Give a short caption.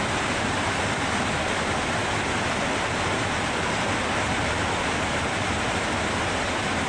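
Heavy rain falling: a steady, even rushing hiss that holds unchanged throughout, with no separate drips, thunder or other sounds standing out.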